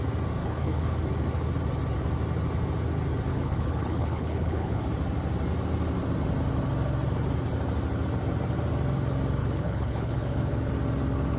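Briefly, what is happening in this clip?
Robinson R44 helicopter heard from inside the cabin, its piston engine and main rotor running steadily during lift-off and climb-out, with a thin steady high whine above the low engine-and-rotor drone.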